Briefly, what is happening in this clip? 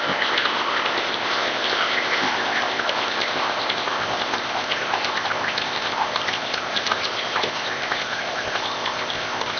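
Small creek running steadily, an even wash of flowing, trickling water.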